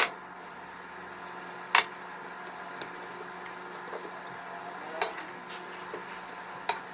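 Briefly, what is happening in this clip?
Frosting spatula clicking and tapping against a cutting board while cream is spread on a cake, the board turned by hand; about eight sharp, scattered clicks over a steady low hum.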